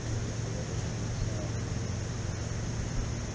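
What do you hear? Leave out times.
Steady low background rumble with a constant low hum, unchanging throughout.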